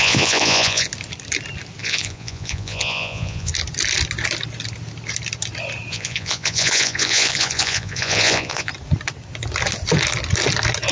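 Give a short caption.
Hot charcoal in a kettle grill crackling and ticking irregularly, with scattered sharp clicks and a faint hiss.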